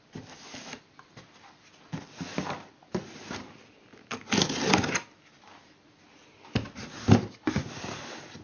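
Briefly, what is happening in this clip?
Snap-off utility knife cutting through the packing tape and cardboard of a shipping box.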